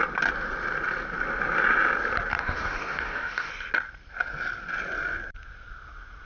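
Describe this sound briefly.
Skateboard wheels rolling over concrete and asphalt, a steady whirring hum, broken again and again by sharp clacks of the board popping and landing.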